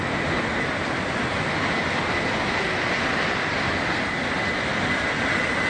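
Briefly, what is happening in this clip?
Tokaido Shinkansen bullet train passing at speed.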